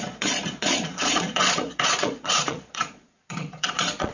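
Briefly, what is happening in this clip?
Ratchet wrench tightening a bolt through a wooden bracket into a concrete wall.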